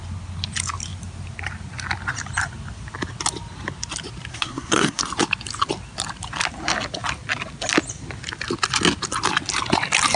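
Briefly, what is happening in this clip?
Wolfdog chewing and crunching dry kibble, eating out of a metal pot: irregular crunches all through.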